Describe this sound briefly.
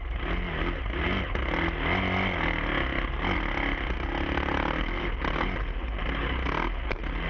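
Dirt bike engine revving up and falling back again and again while riding a rough trail, with wind buffeting the microphone and short rattles and knocks as the bike goes over bumps.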